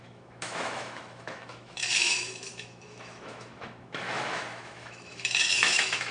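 Handfuls of LECA (expanded clay pebbles) poured into a glass vase, rattling and clinking against the glass and each other, in about four separate bursts.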